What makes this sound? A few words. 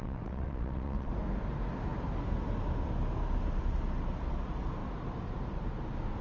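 traffic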